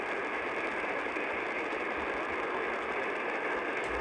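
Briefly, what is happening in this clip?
Static and hiss from a portable radio's speaker, tuned to a weak AM signal on 600 kHz, with a faint steady whistle under the noise.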